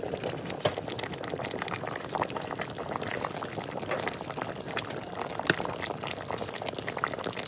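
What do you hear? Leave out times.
A pot of lamb stew with marqooq dough sheets bubbling steadily at a simmer, with many small pops and crackles.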